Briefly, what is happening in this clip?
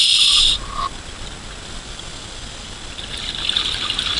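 Scuba diver breathing through a regulator underwater.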